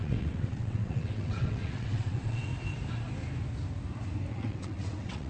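Steady low engine rumble, with a few light clicks near the end.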